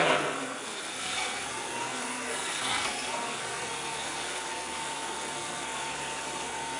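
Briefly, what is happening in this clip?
Hyster H1.6FT LPG forklift running.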